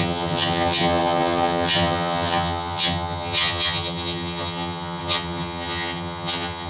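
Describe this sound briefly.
Irregular metal clicks and taps from hand work on a car's front brake rotor and hub.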